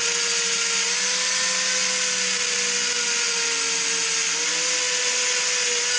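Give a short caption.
Electric angle grinder running continuously while grinding, a steady whine that dips slightly in pitch now and then as it is pressed on, over a loud grinding hiss.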